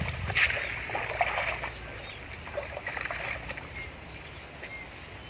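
Feet splashing and sloshing through shallow muddy water for about two seconds as a person wades out of a pond, then faint outdoor quiet with a few short chirps.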